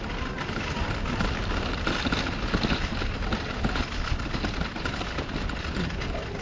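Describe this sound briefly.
Steady rolling noise of a bicycle ride over brick paving, picked up by the rider's camera.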